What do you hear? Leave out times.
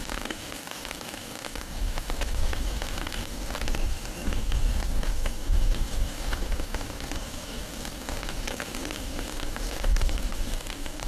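Patriot Sticks sparkler burning, giving a steady fizzing hiss full of fine, rapid crackles from the spitting sparks.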